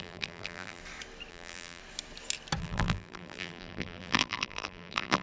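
Plastic clicks and knocks from a Playmobil toy helicopter and figure being handled, heard from inside the toy's cabin, with a dull thump about two and a half seconds in and a quick run of clicks near the end.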